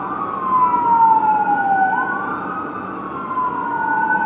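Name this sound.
fire engine siren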